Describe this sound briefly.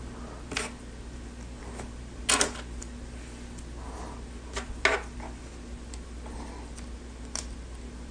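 Hard plastic Lego Technic parts clicking and tapping as they are handled and pushed together.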